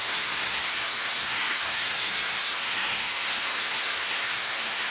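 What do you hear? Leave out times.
Water rushing steadily down a sloped concrete weir spillway, a constant hiss of falling and splashing water.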